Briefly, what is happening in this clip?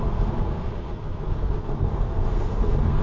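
Steady road and tyre noise heard inside the cabin of a Tesla Model 3 cruising at freeway speed, a low rumble.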